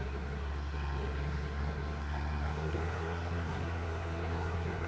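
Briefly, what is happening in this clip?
Heavy diesel engine of earthmoving machinery running steadily, its pitch shifting slightly a few times as the load changes.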